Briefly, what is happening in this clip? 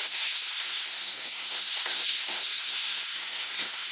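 Tomato puree sizzling steadily in hot oil in a wok, with a steel spoon stirring and scraping through it.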